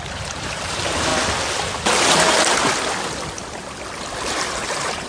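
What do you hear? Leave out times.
River water washing and splashing over rocks in the shallows around wading feet, swelling and easing in surges.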